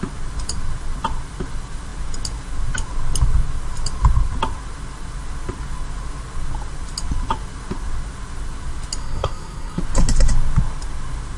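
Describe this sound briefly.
Irregular, scattered clicks of a computer mouse and keyboard as a 3D model is edited, with a few soft low thumps among them.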